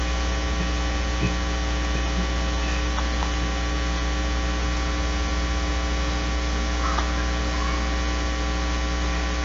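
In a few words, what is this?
mains hum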